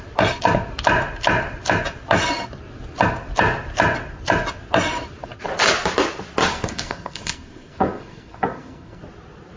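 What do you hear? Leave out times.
Kitchen knife chopping green onions and green chili peppers on a wooden cutting board.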